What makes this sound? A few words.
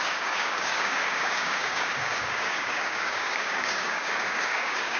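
applause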